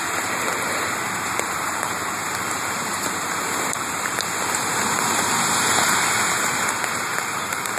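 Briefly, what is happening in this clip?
Light rain falling steadily, an even patter and hiss.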